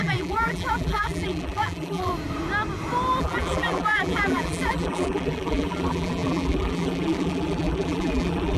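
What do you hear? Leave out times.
Freight train wagons rolling past at speed.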